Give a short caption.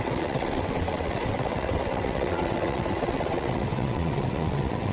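Steady drone of a helicopter's engine and rotor, even in level and unbroken.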